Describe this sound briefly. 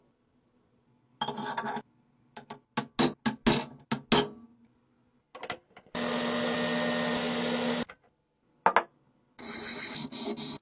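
A quick run of short workshop clips, each cut off abruptly: machine tools and power tools running against metal, including a threaded steel shaft spinning against a rotating brush and a steel chisel held to a spinning wheel.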